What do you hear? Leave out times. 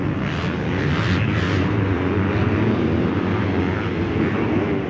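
Motocross bike engines revving on the track, the pitch rising and falling as the riders open and close the throttle and shift through the turns and climbs.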